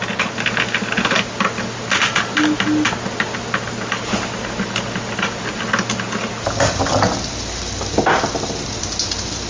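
Small irregular clicks and ticks of a screwdriver backing screws out of a robot vacuum's plastic chassis. A couple of louder scraping knocks come about six and a half and eight seconds in, as the side brush motor is worked loose and lifted out.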